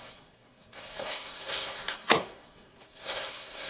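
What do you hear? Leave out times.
A serving tray of doughnuts handled on a countertop: rustling and scraping as it is slid and adjusted, with several light knocks.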